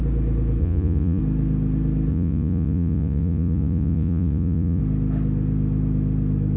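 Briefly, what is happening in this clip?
Nissan GT-R's twin-turbo V6 running at a steady idle through an aftermarket exhaust in its first minutes after a cold start. The engine note dips and rises briefly a few times as the car is driven off.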